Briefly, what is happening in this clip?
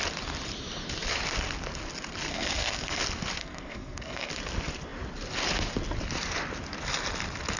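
Footsteps shuffling and crunching through dry fallen oak leaves, an uneven run of rustling and crackling with a few sharp snaps.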